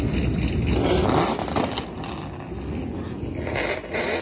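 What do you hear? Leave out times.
Several car engines running in a group of cars pulling out together.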